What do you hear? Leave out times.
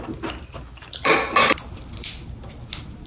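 A person eating grilled shrimp.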